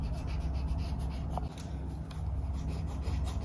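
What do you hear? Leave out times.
Rapid back-and-forth colouring strokes scratching on a paper cutout, over a steady low hum.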